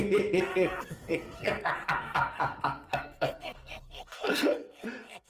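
A man laughing hard in quick, loud bursts for about four seconds, followed by a few shorter scattered vocal sounds.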